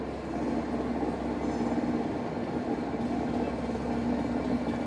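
Class 67 diesel-electric locomotive, with its V12 two-stroke diesel, running with a steady low drone as it draws its train into the platform.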